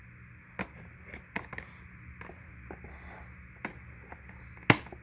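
Scissors snipping packaging ties on a toy box: a handful of separate sharp clicks and snips, the loudest about four and a half seconds in, over a faint steady hum.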